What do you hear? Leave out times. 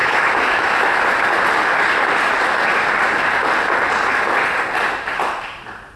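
Audience applauding.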